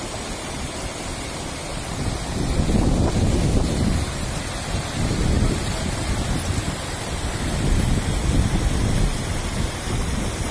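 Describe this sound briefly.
Wind buffeting the microphone over the steady rush of a muddy, swollen river pouring over boulders.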